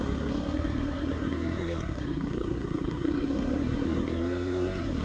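KTM 350 EXC-F dirt bike's single-cylinder four-stroke engine running under way, with wind noise. The engine pitch drops sharply twice, about one and a half and four and a half seconds in, as at gear changes, and climbs again in between.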